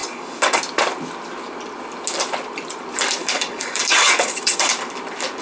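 Mealtime eating sounds: a few light clicks of chopsticks and tableware about half a second in, then a loud, noisy slurp of hot-pot food from chopsticks around three and a half seconds in.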